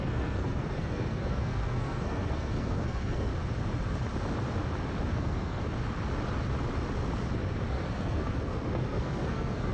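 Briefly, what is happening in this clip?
Steady rumble of a vehicle driving along a gravel road, tyre and road noise mixed with wind buffeting the microphone. It holds an even level throughout, with no engine note standing out.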